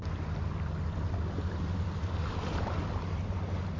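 Small waves washing and splashing over the rocks of a seawall, with wind rumbling on the microphone.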